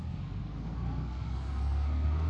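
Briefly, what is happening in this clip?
Low engine drone of a passing motor vehicle.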